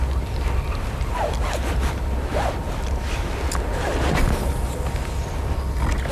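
Spinning reel being cranked as a lure is retrieved, with scattered short squeaks and clicks and a louder rustle about two-thirds of the way through. Wind rumbles on the microphone throughout.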